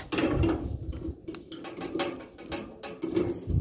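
A bunch of keys jingling and a padlock clinking and rattling against a gate's metal bolt as it is unlocked, a run of irregular clicks and knocks.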